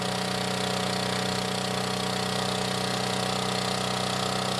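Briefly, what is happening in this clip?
Honda E40 portable generator's small engine running steadily under light load, a continuous even drone.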